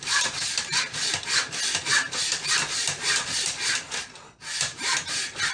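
Hand saw cutting through a wooden shotgun stock in rapid back-and-forth strokes, about four or five a second, with a brief pause a little past four seconds in.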